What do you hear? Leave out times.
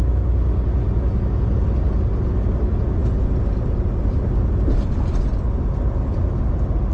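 Semi-truck driving on a highway at steady speed: a constant low rumble of engine and road noise, with a few faint ticks.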